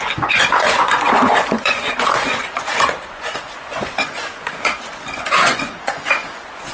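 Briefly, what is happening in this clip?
Metal trowels and a hand scoop scraping and clinking in stony soil, irregular strokes of hand excavation, in clusters with short lulls between them.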